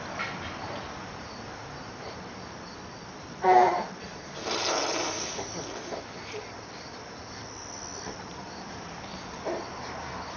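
Steady high-pitched insect chirring in the background. About three seconds in comes a brief vocal sound from a small child, then a short noise as the toddler bites into a tomato.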